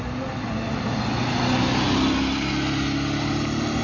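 Talbot Matra Murena's engine as the car drives out and passes close by, growing louder about one and a half seconds in, its note rising slightly as it accelerates away.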